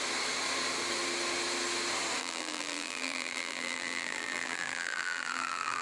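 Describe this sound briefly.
Table saw running.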